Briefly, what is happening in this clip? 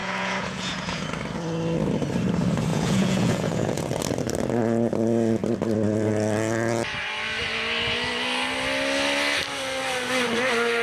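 Rally cars at full throttle on a tarmac special stage, each engine climbing steeply in pitch through the gears with sharp breaks at the upshifts as the car comes past.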